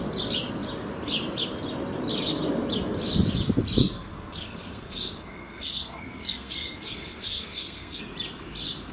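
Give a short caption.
Small songbirds chirping rapidly and continuously over a low outdoor rumble.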